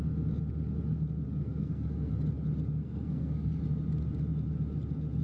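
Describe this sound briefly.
Steady drone of a passenger plane's engines heard from inside the cabin on the landing approach.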